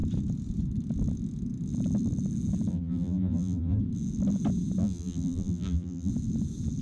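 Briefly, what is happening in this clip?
Steady low rumble with scattered knocks and muffled voices.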